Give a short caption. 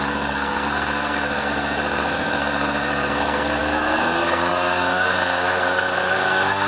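Honda Odyssey FL350R buggy's engine running under way, its revs rising and falling again and again as it is driven.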